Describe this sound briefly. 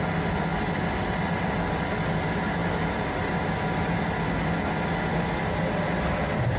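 Miyano BNE-51SY CNC lathe running: a steady machine hum.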